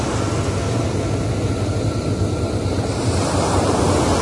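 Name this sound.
ocean waves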